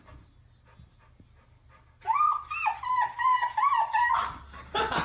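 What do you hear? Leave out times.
A dog whining in a string of short, high, falling cries.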